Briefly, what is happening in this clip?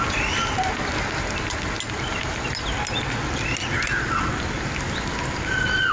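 Eggs frying in oil on a large iron griddle.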